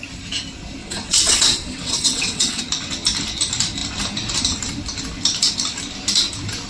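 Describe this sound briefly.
Irregular small metallic clicks and taps from gloved hands and hand tools working on a 2.0 TDI cylinder head, moving the compression-gauge fitting from one cylinder to the next during a cold compression test.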